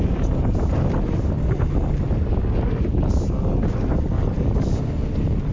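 Wind noise on an action camera's microphone and a steady low rumble from a mountain bike running fast down a dirt trail, with scattered clicks and rattles from the bike.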